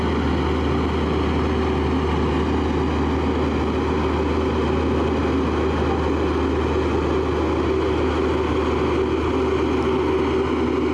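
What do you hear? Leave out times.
Diesel engine of a LiuGong single-drum vibratory roller compactor running steadily under load as the roller drives over a spread stone base, compacting it, with a deep, even drone.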